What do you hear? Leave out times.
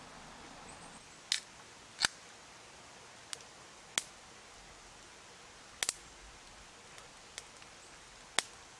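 Small wood campfire crackling.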